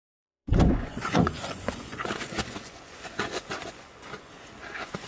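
Silence for about a second, then a sudden loud thump and another soon after, followed by scattered knocks and rustling: a person moving about close by at an open car hatchback.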